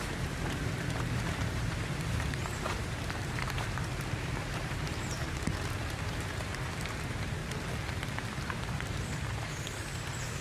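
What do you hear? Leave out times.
Steady rainfall, an even hiss scattered with sharp ticks of individual drops.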